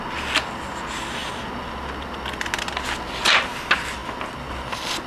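Pages of a book being turned by hand: soft paper rustling, with a short sharp flick of a page about three and a half seconds in and a smaller one just after.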